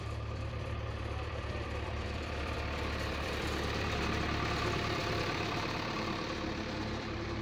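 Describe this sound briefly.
JCB 3DX backhoe loader's diesel engine running steadily while the machine digs, the sound changing abruptly several times.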